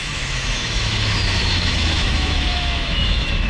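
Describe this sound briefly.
600 hp Cummins diesel in a V-drive speed boat running under way, with wind and water rush.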